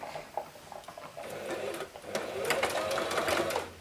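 Brother domestic electric sewing machine stitching at the start of a seam, back tacking to secure the stitch. It gives a few scattered ticks at first, then runs fast from about one and a half seconds in, with a brief break just past halfway, and stops just before the end.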